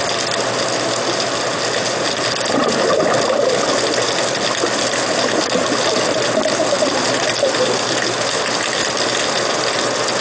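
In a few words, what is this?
scuba bubbles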